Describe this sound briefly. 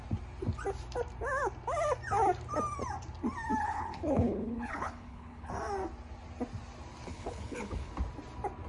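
A litter of young Australian Shepherd puppies whimpering and squeaking, with many short high-pitched cries overlapping.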